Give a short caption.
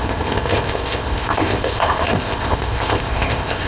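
Scattered plastic clicks and knocks as a cover is pressed and clipped back into place on top of a car battery.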